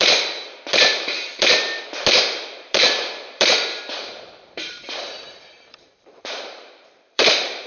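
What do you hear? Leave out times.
Rapid gunshots in three strings of about ten shots each, with pauses between the strings. Steel targets ring after many of the hits.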